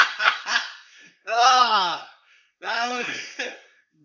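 A man laughing hard: quick breathy bursts, about four a second, through the first second, then two longer drawn-out laughs.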